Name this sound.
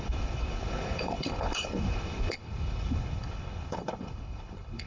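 hand tools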